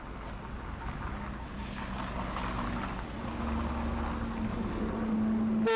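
NSB BM70 electric multiple unit rolling past at close range, a rumble with a steady hum, growing louder. Near the end its air horn sounds, a loud steady blast.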